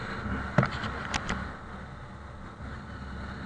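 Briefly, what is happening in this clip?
Honda CG 150 Titan's single-cylinder four-stroke engine running steadily on the move, with wind rushing over the microphone.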